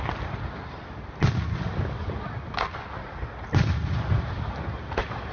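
Aerial firework shells bursting: a series of sharp booms at irregular intervals of about a second, four of them loud, the biggest followed by a low rolling rumble.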